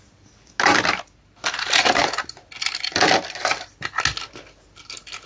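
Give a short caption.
A cardboard-backed plastic blister pack being torn and crinkled open by hand. It is an irregular string of short rips and crackles.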